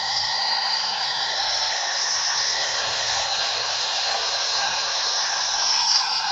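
A model SD40 diesel locomotive's onboard sound decoder playing diesel engine sound with a high turbo-style whine. The whine rises slightly in pitch as the model moves off and eases back down near the end. It is heard through a small speaker over a video call.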